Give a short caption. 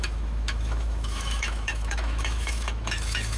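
Bricklaying.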